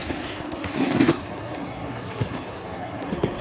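Clear plastic bag rustling and crinkling around a security-camera enclosure as it is handled and laid down on concrete, with a couple of sharp knocks at the start and scattered light clicks after.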